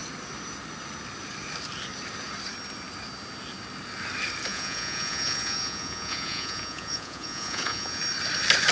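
Scale RC crawler truck's electric motor and gears whining steadily as it crawls over a wooden plank bridge, getting louder as it comes close. Near the end a quick run of knocks and clicks as its tyres roll over the wooden slats right by the microphone.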